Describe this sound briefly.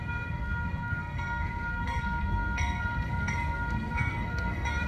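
Railroad grade-crossing signal bell ringing steadily.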